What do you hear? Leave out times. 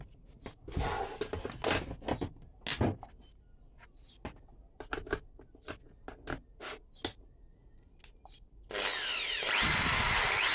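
Scattered clicks and knocks of drill bits being handled and a bit tightened into the keyless chuck by hand.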